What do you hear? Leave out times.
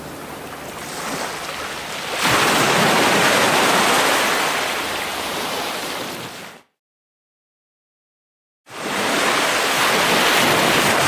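Ocean surf.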